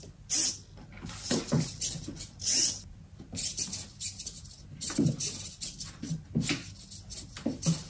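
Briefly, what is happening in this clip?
Short bursts of scuffling and rubbing as cats' paws scrabble and slide on a hardwood floor, mixed with brief whirring blips from the small hobby servo motors swinging the laser pointer.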